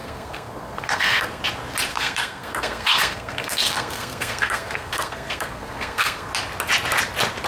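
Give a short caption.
Ping-pong rally: the celluloid ball clicks sharply off paddles.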